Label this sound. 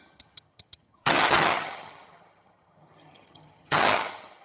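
gunshot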